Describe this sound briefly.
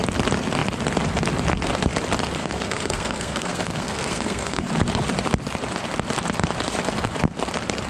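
Rain pattering steadily on a tarp overhead, heard from underneath it, with sharp ticks from single heavier drops scattered throughout.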